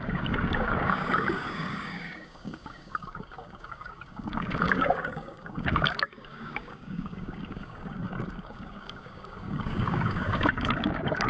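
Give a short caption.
Scuba diver breathing through a regulator underwater.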